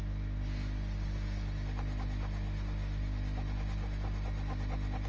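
Steady electrical mains hum, with a few faint light ticks over it.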